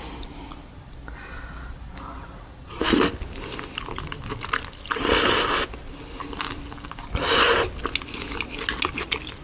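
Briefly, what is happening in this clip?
Close-miked chewing and wet mouth sounds of someone eating raw sweet shrimp with sea cucumber intestines.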